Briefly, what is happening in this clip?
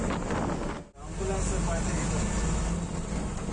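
Steady road and wind noise through the open window of a non-AC sleeper bus on the move.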